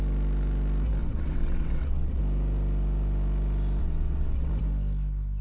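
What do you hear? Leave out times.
Four 18-inch subwoofers driven by a Crescendo 6K amplifier play a 49 Hz bass tone. It comes first in short, stuttering pulses.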